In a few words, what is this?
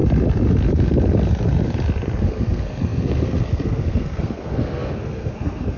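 wind, model airplane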